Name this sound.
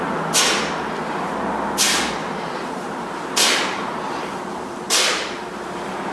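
exhale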